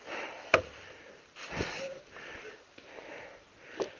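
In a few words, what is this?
breathing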